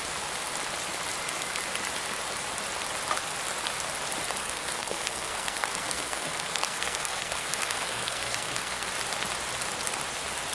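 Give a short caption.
Steady rain falling, an even hiss with many individual drops ticking close by and now and then a louder single drop.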